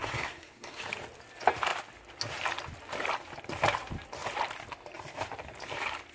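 Gloved hand squishing and turning raw chicken pieces with chopped onion, tomato and seasonings in a stainless steel bowl: wet squelching and rustling in irregular strokes, with one sharper click about one and a half seconds in.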